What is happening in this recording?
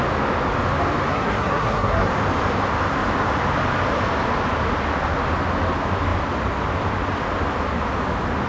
City streets from far away
Recorded from a window. You hear noises from the city, mostly the sound from cars on big street.
Recorded in Genoa, Italy.
field, ambient, field-recording, noise, ambiance, atmo, Italian, atmos, streets, city, town, recording, car, traffic, general-noise, Italy, street, atmosphere, down-town, background, soundscape, cars, ambience, background-sound, atmospheric